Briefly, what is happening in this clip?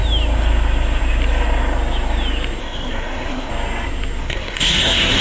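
Dutch police car's two-tone siren, switching back and forth between two pitches.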